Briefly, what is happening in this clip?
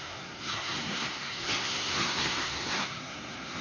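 Choppy sea water washing and wind buffeting the microphone.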